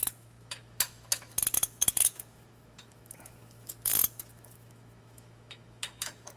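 Irregular metallic clicks and clinks as the hand tool cranks an air cart's tank slide gate, with a short scraping rasp about four seconds in, over a steady low hum.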